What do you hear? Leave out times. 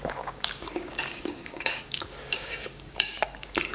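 Eating fried instant noodles: strands slurped in and chewed, with light clicks of wooden chopsticks against the plate.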